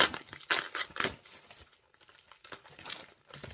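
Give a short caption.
Plastic bubble mailer crinkling and crackling as it is gripped and pulled at by hand in an attempt to tear it open.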